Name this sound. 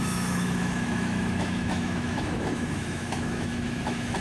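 diesel train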